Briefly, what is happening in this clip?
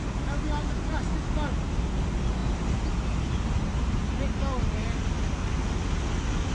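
Wind buffeting the microphone in a steady low rumble, with faint distant voices.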